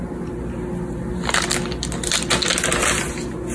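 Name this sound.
paper pages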